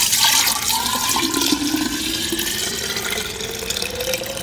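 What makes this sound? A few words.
pouring liquid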